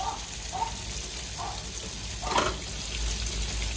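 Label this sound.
sizzling food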